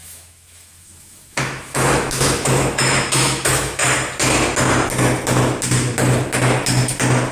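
Rapid hammering, about four to five sharp blows a second, starting abruptly about one and a half seconds in.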